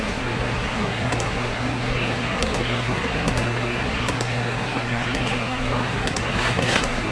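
Scattered computer mouse clicks, a few at a time and more often in the last few seconds, over a steady low hum and hiss.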